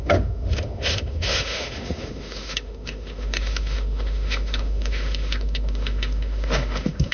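Handling noise of gear and clothing: scattered clicks, rubbing and scraping, then a steady low rumble for a few seconds.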